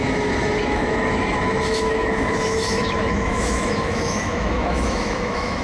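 SBB double-deck electric S-Bahn trains, a Stadler KISS unit among them, rolling slowly over station pointwork. A steady rumble and electric whine carry through, with brief high wheel squeals and hiss in the middle.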